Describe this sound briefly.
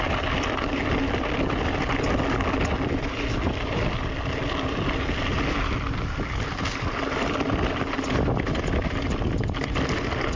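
Wind rushing over the microphone of a mountain bike on the move, with a steady low hum underneath.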